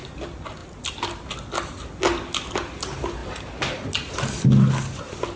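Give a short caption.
Chewing a mouthful of spicy glass noodle salad with boneless chicken feet: small crunches and wet mouth clicks throughout.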